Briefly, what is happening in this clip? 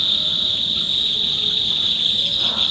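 Crickets chirping in a steady, unbroken high-pitched trill, a night-time insect chorus.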